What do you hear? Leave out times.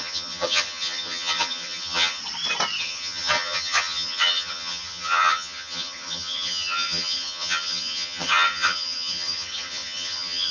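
Outdoor hillside ambience.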